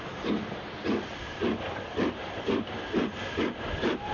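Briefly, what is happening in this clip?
Steam-hauled train passing.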